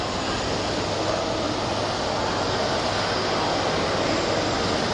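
Steady ambient noise of a busy indoor shopping-mall atrium: a continuous wash of background activity with a low, even hum underneath.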